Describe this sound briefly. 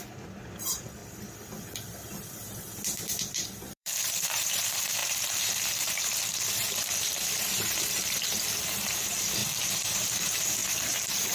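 Chopped onions frying in hot oil in a stainless steel pan.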